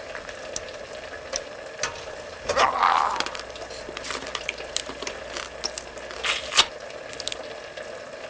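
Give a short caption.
Pot of liquid boiling steadily on a stove.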